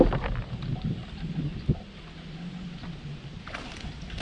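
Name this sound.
fish splashing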